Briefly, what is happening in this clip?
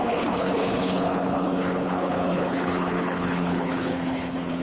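Double-stack intermodal freight train cars rolling past at speed, a loud rush and clatter of wheels on rail.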